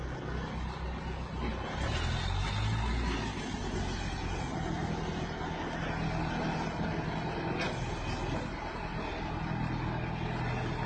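Tractor engine running steadily, louder for a moment about one and a half seconds in, with a couple of sharp clicks later on.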